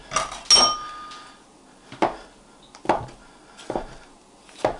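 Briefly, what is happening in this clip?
A knife chopping through a rolled log of apple-filled dough.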